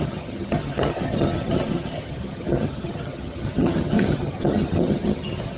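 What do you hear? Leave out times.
Small pumpkin-carving saw working through the pumpkin's wall: faint, irregular scraping strokes with soft knocks.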